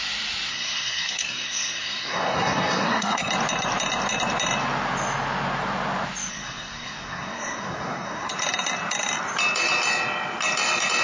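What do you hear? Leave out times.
Metal gate latch flicked and rattled by hand, giving several bursts of sharp metallic clinks. It is heard through an Android phone's Sound Amplifier app, the background hiss stepping up and down in level as the boost settings change.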